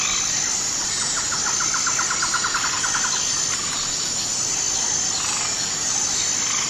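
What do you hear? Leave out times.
Several birds calling over a steady, high-pitched drone of insects.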